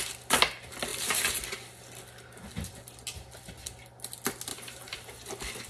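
Leather bag strap being handled and its metal clasp clipped onto the bag's D-ring: light rustling with a few small scattered clicks.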